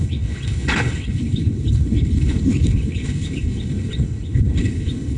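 A small bird chirping over and over, short high falling notes about three or four a second, over a low steady rumble, with a single knock about a second in.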